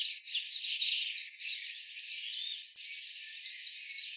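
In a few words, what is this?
birds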